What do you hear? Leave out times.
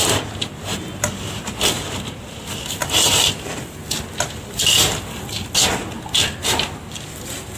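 Lumps of dry, gritty dirt crumbled and squeezed by gloved hands, the powder and grit sifting down onto a heap in a steel tub.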